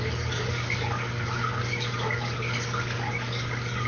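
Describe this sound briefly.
Aquarium water trickling and dripping in small, irregular ticks over a steady low hum.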